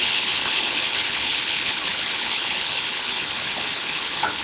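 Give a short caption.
Chopped tomatoes sizzling in hot oil in a frying pan.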